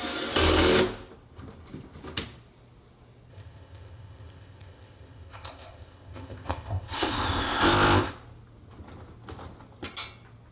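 Cordless drill/driver driving plate-mount screws into the cabinet in two short runs of about a second each, one at the start and one about six and a half seconds in, each getting louder partway through. Light clicks and knocks come between the runs.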